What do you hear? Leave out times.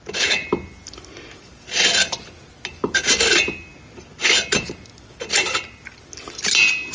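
Neway hand-turned valve seat cutter scraping around a valve seat in a Volkswagen cylinder head.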